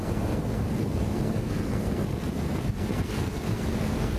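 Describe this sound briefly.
Quadcopter's electric motors and propellers humming steadily, with wind buffeting the onboard camera's microphone.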